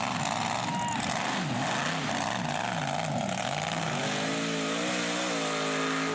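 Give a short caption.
Mega truck engines revving hard as the trucks race across the dirt, the engine pitch rising and falling again and again.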